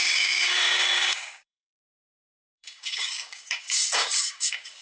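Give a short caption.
Drill press running with its bit boring into plywood.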